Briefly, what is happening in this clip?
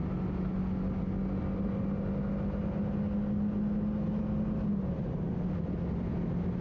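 Yamaha R15 motorcycle's single-cylinder engine running at cruising speed over a steady rush of wind and road noise.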